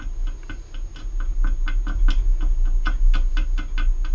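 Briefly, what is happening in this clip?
A small brush tip dabbing filler powder into a seam on a resin model part.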